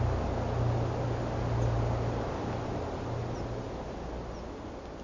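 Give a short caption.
Outdoor ambience during snowfall.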